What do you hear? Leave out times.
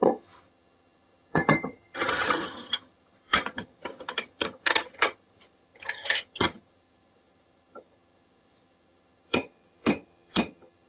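Hammer striking a steel punch set in the rusty iron axe head.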